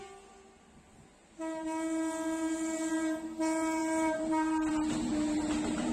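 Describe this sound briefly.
Indian Railways WAG-9 electric locomotive sounding its horn: one long blast.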